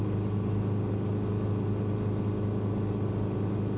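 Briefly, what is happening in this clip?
A light helicopter's engine and main rotor running steadily, heard from inside the cockpit. A loud, even low hum with a fast, regular pulsing from the blades.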